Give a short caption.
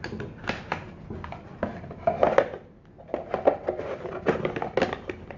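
Cardboard phone-box packaging being handled: irregular taps, knocks and rubbing as the box lid and inner tray are lifted, set down and slid together.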